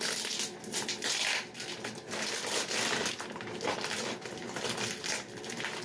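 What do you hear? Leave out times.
Clear plastic poly bag crinkling and crackling as hands pick at its tape and pull it open, in a dense unbroken run of small crackles.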